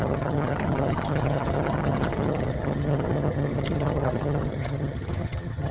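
Scooter riding along a paved path: a steady rough rumble of wheels and wind on the microphone, with scattered small rattles and clicks.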